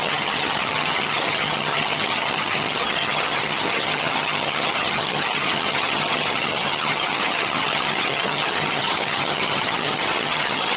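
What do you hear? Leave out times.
Steady, unbroken rushing noise of running water.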